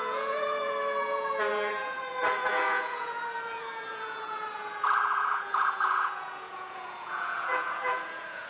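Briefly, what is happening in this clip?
Several emergency sirens wailing at once, their pitches rising and falling and overlapping, with a lower siren slowly winding down beneath them and a few short blasts.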